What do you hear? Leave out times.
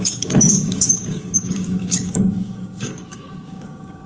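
Steel lathe tooling being handled on a small metal lathe.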